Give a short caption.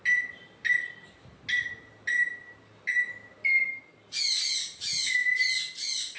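African grey parrot calling. It gives a series of short, evenly spaced whistled notes.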